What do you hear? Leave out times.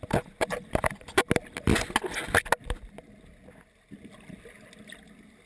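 Splashing and bubbling water heard through an underwater camera housing as it moves through the surface and past kicking swim fins.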